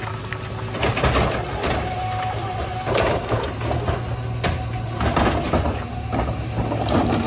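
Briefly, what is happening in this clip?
Autocar ACX rear-loader garbage truck's diesel engine running at idle.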